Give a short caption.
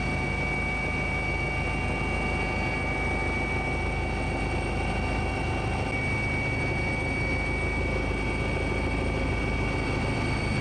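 Steady drone of an aircraft heard from inside its cabin: a constant low rumble with a steady high whine over it.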